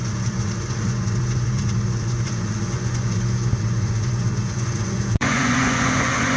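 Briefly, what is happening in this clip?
Engines of self-propelled snap bean harvesters running steadily at working speed, a constant low drone whose pitch and tone change abruptly a few times.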